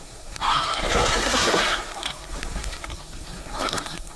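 Water sloshing and splashing around a kayak in uneven bursts, with a few faint clicks.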